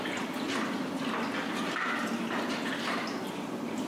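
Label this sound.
liquid sloshing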